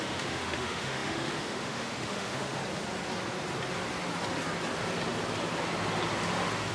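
Steady sizzling hiss of whole quail roasting on rotating spits over a charcoal grill, with a faint low hum beneath.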